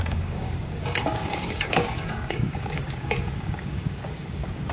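Boiled oxtail pieces ladled out of a pot into a bamboo basket: wet meat dropping and a metal strainer ladle knocking and clattering, a few sharp strikes about a second apart, over a low steady rumble.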